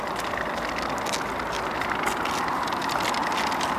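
Steady outdoor background noise, an even hiss with faint light ticks and no single standout event.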